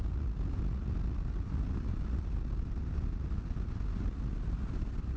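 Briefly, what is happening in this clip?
Yamaha FZ-09's three-cylinder engine running while the bike is ridden, under a steady rush of riding wind over the microphone.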